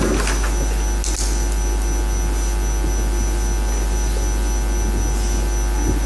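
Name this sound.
mains hum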